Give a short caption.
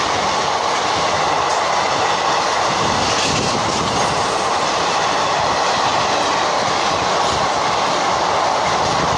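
An Indian passenger express hauled by a WAP-4 electric locomotive passes close by at speed.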